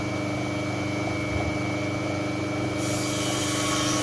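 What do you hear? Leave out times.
Sliding-gate motor running on the bench after the remote is pressed: a steady electric motor hum.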